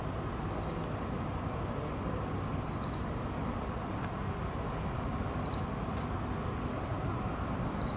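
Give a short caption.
Outdoor ambience.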